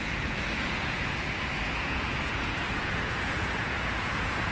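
Steady seaside outdoor background noise: an even hiss with a low, flickering rumble and no distinct events.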